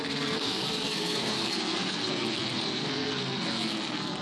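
A pack of race trucks running past on a short oval track, their engines blending with a loud rushing noise that swells to a peak about a second in and then eases off.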